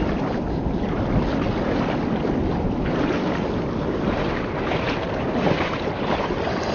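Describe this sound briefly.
Wind buffeting the microphone.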